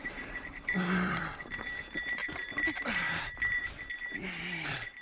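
A mountain biker breathing hard on a climb: three loud voiced exhales, about two seconds apart, each falling in pitch.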